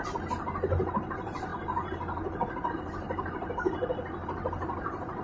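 Whirlpool Stainwash 6.2 kg top-loading washing machine running its spin-only cycle: a steady low hum with many small, irregular clicks and ticks over it.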